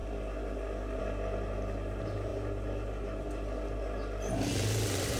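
Juki industrial lockstitch sewing machine with its motor humming steadily, then running a short burst of stitching lasting about a second, about four and a half seconds in.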